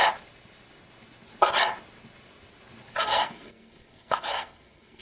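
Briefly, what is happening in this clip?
A steady hum with faint clicks that stops suddenly.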